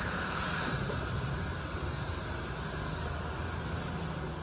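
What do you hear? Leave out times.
A John Deere tractor's diesel engine runs under load as it ploughs through deep floodwater, with water rushing and splashing around its wheels.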